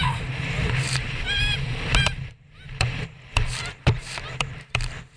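Jet ski running with a steady low engine hum while it bounces over waves, water slapping the hull and spraying the camera in a run of sharp, loud hits from about one and a half seconds in. A few brief high squeals near the start.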